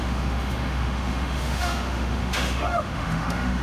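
Steady low rumble of a fire engine's diesel running at the scene. A single short, sharp burst of noise cuts in about two and a half seconds in.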